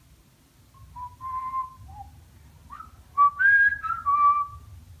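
African grey parrot whistling a short run of clear notes, starting about half a second in and louder from about three seconds in.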